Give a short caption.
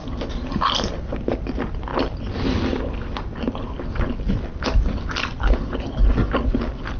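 A person chewing and biting into food up close, with irregular crunches and wet mouth clicks.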